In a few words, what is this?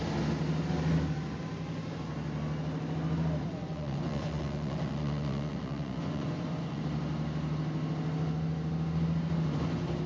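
bus engine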